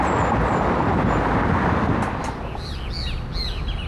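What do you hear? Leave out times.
Steady road traffic noise from a busy multi-lane city avenue.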